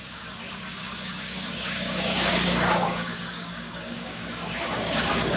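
Motor vehicles passing close by: a low engine hum and road noise swell to a peak about two and a half seconds in, ease off, then swell again near the end.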